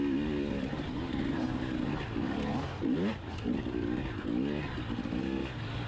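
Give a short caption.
KTM dirt bike engine under race throttle, the revs climbing and dropping again and again as the rider gets on and off the gas.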